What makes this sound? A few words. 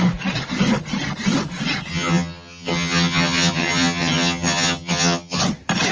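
hoof rasp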